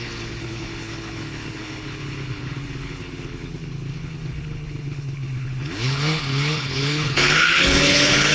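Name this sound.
snowmobile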